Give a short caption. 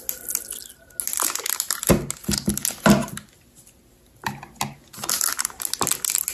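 Kitchen handling noise: a plastic squeeze bottle crinkling and a wooden spoon knocking and scraping against a plastic food-processor bowl. The sound comes in irregular bursts of clicks and crackles.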